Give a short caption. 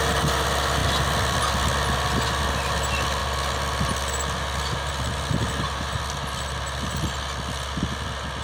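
Farm tractor engine running as it pulls a seed drill.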